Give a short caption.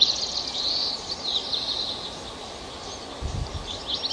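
Birds calling outdoors.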